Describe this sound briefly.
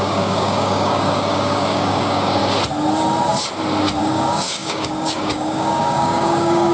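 Electrolux Z2020 cylinder vacuum cleaner motor running steadily.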